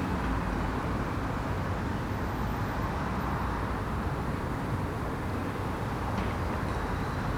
High Street St Nicholas Avenue
People come to the machine
to pay for parking
Roofers unload ladders
and climb onto the roof
one appears above the roofline
standing on the flat roof of a loft extension
Two runners go/come
from the terraced houses behind me
A flock of racing pigeons flies overhead
England, United Kingdom, 18 January, 10:25